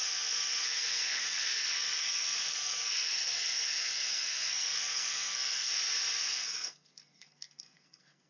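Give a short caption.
Cordless drill running steadily to spin a rusty drive shaft while sandpaper is held against it to clean off the rust.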